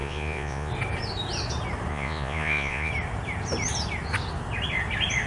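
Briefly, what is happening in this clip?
Several small songbirds chirping and calling in quick, overlapping notes, over a steady low rumble.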